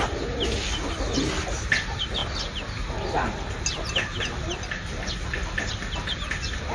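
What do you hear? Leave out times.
Chickens clucking and giving many short high peeps, over puppies' chewing and lapping at a metal food bowl.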